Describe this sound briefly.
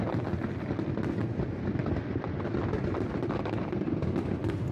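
Aerial fireworks bursting in quick succession.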